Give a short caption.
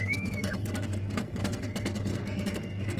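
Roller coaster car climbing the lift hill: a steady low hum from the chain drive under a fast, continuous clicking of the lift chain and ratchet.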